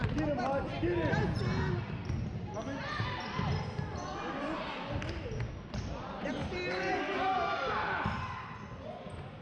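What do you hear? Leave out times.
A basketball bouncing on a hardwood gym floor amid indistinct voices of players and spectators, all echoing in a large gymnasium.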